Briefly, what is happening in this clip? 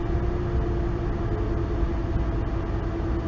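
Steady rumble of a moving Amtrak Northeast Regional passenger train, heard from inside the coach: wheels on the rails at speed.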